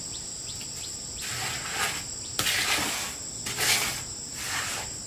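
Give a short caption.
Steady high-pitched chorus of insects.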